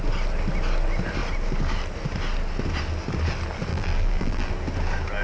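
An Irish Sport Horse galloping on grass turf: a quick, steady rhythm of muffled hoofbeats as it passes close by.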